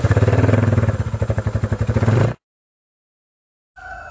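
Motorcycle exhaust running loud with a rapid, even pulsing, cutting off abruptly about two and a half seconds in. After a second of silence, a fainter sound with steady high tones begins near the end.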